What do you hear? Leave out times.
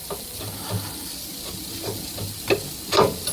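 Steel spanners knocking and clinking against the pipe fittings of a solar hot water circulating pump as the unions are undone. A few separate sharp metallic knocks.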